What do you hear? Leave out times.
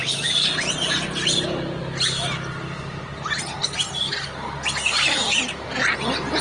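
A troop of long-tailed macaques giving short, scattered chirps and squeals as they crowd around for food, over the low hum of passing road traffic that grows louder late on.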